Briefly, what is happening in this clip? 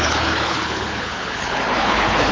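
Road traffic passing.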